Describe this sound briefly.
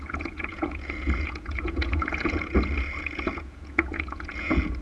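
Water slapping and splashing against the hull of a Laser sailing dinghy under way, with a steady low rush of wind on the microphone.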